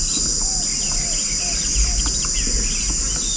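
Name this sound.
insects and birds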